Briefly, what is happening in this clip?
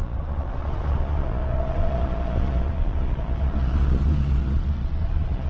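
Heavy wind rumble on the microphone from riding at speed, with the thin whine of a 72-volt electric bike's motor rising in pitch as it accelerates in its highest power mode.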